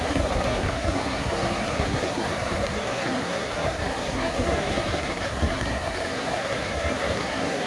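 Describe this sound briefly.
Rushing of fast river rapids, a steady spread of water noise, with low gusts of wind buffeting the microphone.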